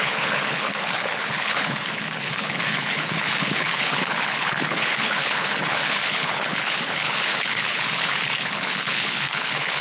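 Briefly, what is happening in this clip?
Steady crunching hiss of mountain bike tyres rolling over a gravelly dirt trail, with small rattles and ticks from the bike and rushing air on the microphone.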